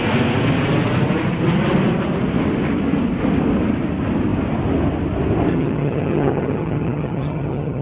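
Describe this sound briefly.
Lockheed HC-130J Hercules four-engine turboprop and two Sikorsky HH-60G Pave Hawk helicopters flying past together: a loud, continuous mix of propeller drone and rotor noise.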